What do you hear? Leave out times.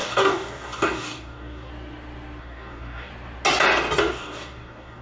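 Metal utensils clinking and knocking against a stainless steel pot and its colander insert as pasta is scooped out, in short clattering bursts.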